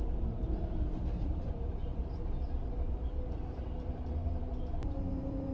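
Liebherr LHM550 mobile harbour crane's machinery running, heard inside the operator's cab: a steady low drone with a whining tone that steps to a new pitch about five seconds in as the crane is worked.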